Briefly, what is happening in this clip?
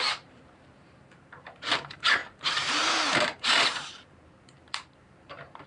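Cordless battery drill boring through the steel plate of a garden tractor frame: a few short bursts.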